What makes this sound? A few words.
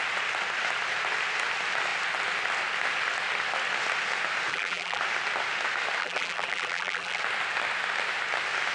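applause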